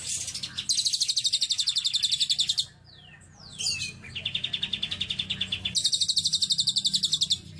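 Fischer's lovebird giving two long, rapid trills of high repeated notes, about a dozen a second. The first lasts about two seconds; the second starts lower and steps up in pitch halfway through. Short sliding chirps fall between them.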